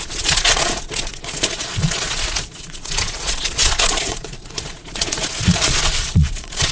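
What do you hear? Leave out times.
Trading-card pack wrappers being torn open and crinkled by hand, an irregular crackling that comes and goes.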